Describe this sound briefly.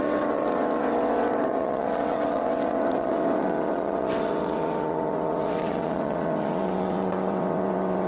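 KitchenAid KF8 super-automatic espresso machine's pump running while espresso pours from its twin spouts into two cups.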